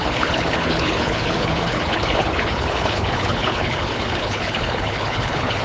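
Russet potato fries deep-frying in canola oil in a cast iron Dutch oven during their first fry: a steady, hard-bubbling sizzle with many small crackles.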